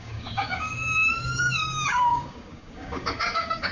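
A rooster crows once: a long, steady, high call held for about a second and a half that drops in pitch at its end. Near the end a child laughs briefly in quick bursts.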